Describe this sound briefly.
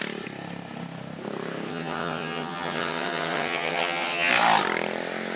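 Classic racing motorcycles passing a corner at speed, one after another, with about seven loud pass-bys. On each, the engine note climbs in level and drops in pitch as the bike goes past, and other engines run on in between.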